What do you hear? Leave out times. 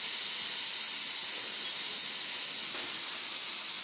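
Three-torch oxy-fuel bevel cutting head on a CNC gantry cutting thick steel plate.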